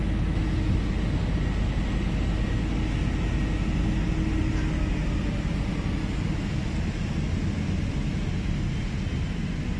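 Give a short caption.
Fire engines running at a fire scene, a steady low engine drone with a faint steady whine above it.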